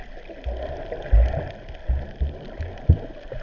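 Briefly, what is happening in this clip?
Muffled underwater water noise picked up by a GoPro in its waterproof housing: steady gurgling and sloshing.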